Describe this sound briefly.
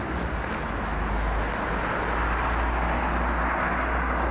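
Road traffic noise: a car passes on the adjacent road.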